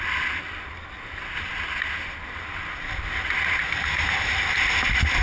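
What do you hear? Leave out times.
Skis hissing and scraping over packed snow, with wind rumbling on a helmet-mounted GoPro as the skier picks up speed.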